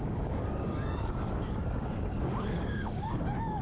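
Wind buffeting the microphone over the rush and splash of water beneath a fast-moving towed inflatable ride boat: a steady, loud rushing noise. Faint raised voices rise over it about a second in and again near the end.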